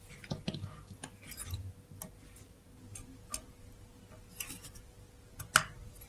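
Small, irregular metal clicks and taps of steel tweezers and a hand tool against a watch movement's crown wheel as it is fitted, with one sharper click about five and a half seconds in.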